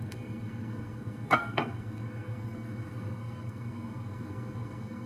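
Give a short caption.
Steady low hum of a kitchen appliance running.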